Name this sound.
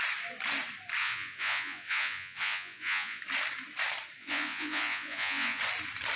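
clapping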